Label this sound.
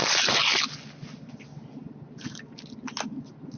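trading cards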